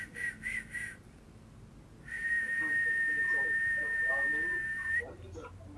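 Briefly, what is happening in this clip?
A person whistling a single steady high note.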